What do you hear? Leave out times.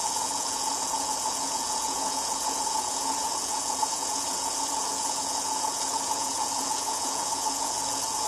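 A steady mechanical hum and whir that stays at one pitch throughout, from a wheel kept spinning at constant speed.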